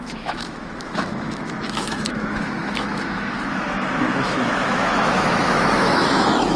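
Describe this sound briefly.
A car approaching and passing close by.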